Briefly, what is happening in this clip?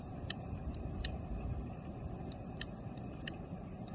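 A lighter clicking again and again at uneven intervals, about ten sharp clicks, as it is struck to light a firework fuse, over a steady low rumble.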